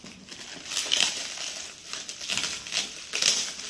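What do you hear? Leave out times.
Shiny red metallic gift wrap crinkling and rustling as a present is unwrapped by hand, in irregular crackly bursts.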